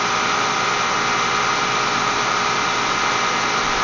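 Steady mechanical hum with several constant whining tones, with a light click near the end.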